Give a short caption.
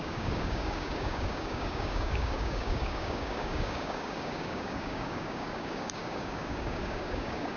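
Water running steadily through a small dam spillway, a constant even rush with no let-up.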